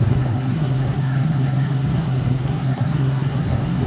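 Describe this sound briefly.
1979 Honda GL1000 Goldwing's flat-four engine running on full choke.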